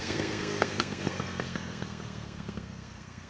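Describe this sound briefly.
KTM 450 single-cylinder dirt bike engine in a home-built Power Wheels kart, revving up and down repeatedly as it is driven.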